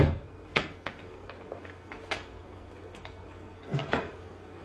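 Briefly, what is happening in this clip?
Plastic clicks, knocks and rustles of hands handling a battery charger and its plug while connecting it to charge.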